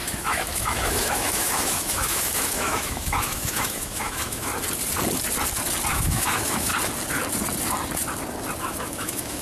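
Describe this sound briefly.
Dogs at rough play, giving many short, high yelps and whimpers in quick succession.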